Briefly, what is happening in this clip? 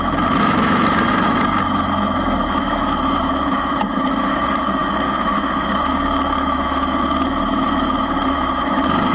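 ATV engine running continuously while riding a dirt trail.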